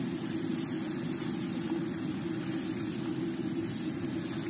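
Wok of fried rice over a high-heat stove: a steady, even roar from the burner with a hiss of steam and sizzling on top.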